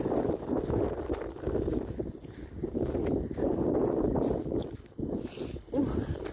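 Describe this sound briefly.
Wind buffeting a phone's microphone outdoors.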